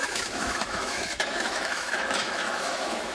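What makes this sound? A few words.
skateboard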